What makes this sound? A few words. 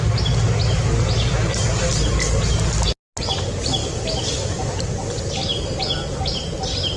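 bird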